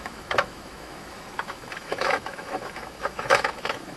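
Irregular sharp clicks and light knocks inside a car's cabin, a dozen or so, the loudest about two and three and a half seconds in, over faint steady cabin noise.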